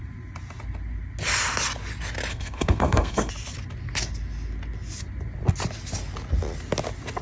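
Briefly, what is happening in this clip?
A page of a book being turned: a paper rustle.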